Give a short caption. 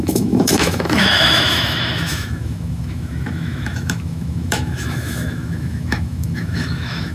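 Paper and sticker sheets rustling as they are handled, with scattered light taps and clicks on a tabletop over a low steady hum.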